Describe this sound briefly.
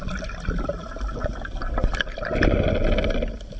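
Water gurgling and sloshing around an underwater camera during a night spearfishing dive, with scattered sharp clicks and knocks.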